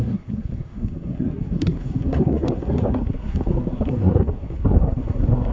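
Mountain bike rolling fast down a loose gravel trail: tyres crunching over the stones, with the bike rattling and knocking over bumps, and wind rumbling on the microphone.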